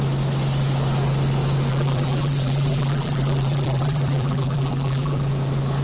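Helicopter engine and rotors running steadily in flight, heard from inside the cabin: a loud, unbroken drone with a strong low hum and a faint high whine that comes and goes.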